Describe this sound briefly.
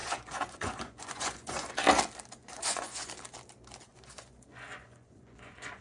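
Serrated knife sawing through the crunchy breaded crust of a Korean rice hot dog, steadied with a fork.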